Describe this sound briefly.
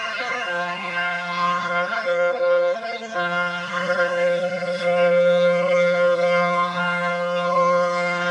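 ACA P-10 rotating electromechanical siren sounding its steady alert signal for an annual test: a continuous loud wail held on one pitch.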